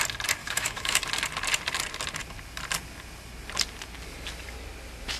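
Small screwdriver driving a screw into a laptop's metal hard-drive bracket: quick light metallic clicks and scrapes for about three seconds, then a few scattered clicks.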